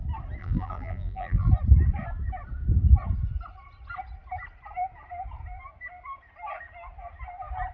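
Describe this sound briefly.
A pack of hunting hounds baying, many overlapping voices calling without a break as they run a hare's trail, heard at a distance.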